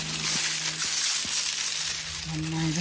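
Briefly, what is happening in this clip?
Songbird singing.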